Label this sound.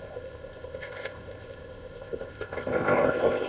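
diver bubbles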